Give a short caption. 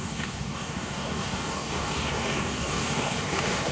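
A steady low drone, like a running motor.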